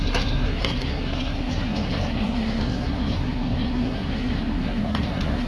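An engine running steadily at an even pitch, with a few faint clicks.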